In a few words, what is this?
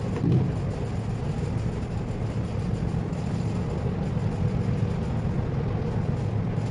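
rumble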